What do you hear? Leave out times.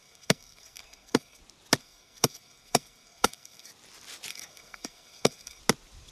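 A blade chopping into hard, dry soil to dig out a cassava root.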